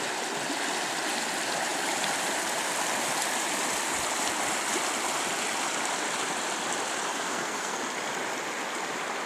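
Mountain river rushing over rocks and small rapids: a steady, unbroken water noise that cuts off abruptly near the end.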